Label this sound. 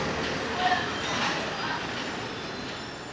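truck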